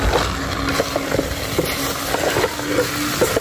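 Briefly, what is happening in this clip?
Wooden spoon stirring diced cassava and vegetables in a metal pan over a wood fire: a frying hiss with repeated scrapes and knocks of the chunks and spoon against the pan. A steady low hum runs underneath.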